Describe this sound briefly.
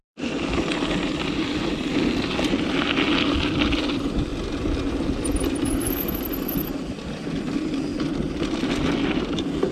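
Mountain bike riding over a dirt singletrack: steady tyre roll and bike rattle mixed with wind buffeting the camera microphone.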